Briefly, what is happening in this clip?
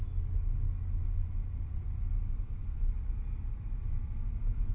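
Car driving slowly on city streets, heard from inside the cabin: a steady low rumble of engine and road noise.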